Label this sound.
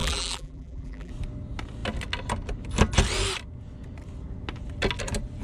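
cordless drill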